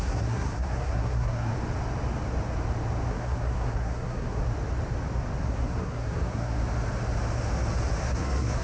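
Steady low rumble of wind buffeting the microphone, without a break.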